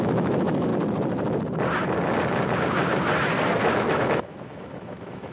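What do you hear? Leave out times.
Military helicopters' rotors making a rapid, steady chop, in several clips that start and stop abruptly as the footage changes.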